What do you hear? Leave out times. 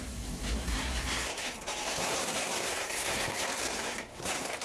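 Aluminium foil crinkling and rustling in irregular bursts as it is folded and pressed tightly around a rack of ribs.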